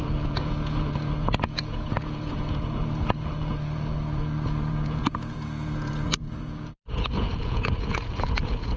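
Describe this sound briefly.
Open boat's outboard motor running steadily at speed, with wind and rushing water and scattered sharp knocks as the hull slams on the chop.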